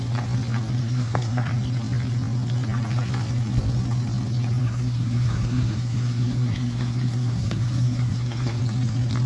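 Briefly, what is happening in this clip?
Hot oil sizzling and crackling steadily around whole fish shallow-frying in a stainless steel pan, over a steady low hum.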